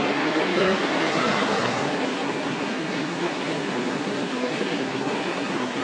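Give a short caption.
Shallow rocky river rushing over stones and small rapids close by, a steady, full rush of water.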